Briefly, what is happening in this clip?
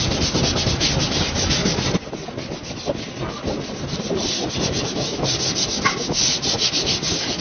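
A hand rubs a small pad back and forth over a wooden tabletop and side panel, a fast, dense scratchy scrubbing.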